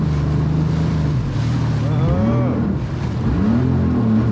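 Jet ski engine running steadily at low throttle, with wind and water noise around it. Partway through comes a man's low, wavering moan.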